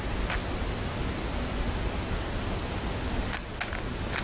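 Steady background hiss, which the uploader blames on an air conditioner, with the plastic layers of a 3x3 Rubik's cube clicking as they are turned: one click about half a second in, then a quick run of clicks near the end.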